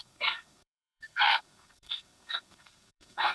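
Crooked knife slicing shavings off a dry cedar board: about six brief, faint scraping strokes, the clearest about one and a half seconds in.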